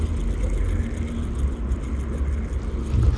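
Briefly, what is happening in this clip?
Steady low rumble of road traffic crossing the highway bridge overhead.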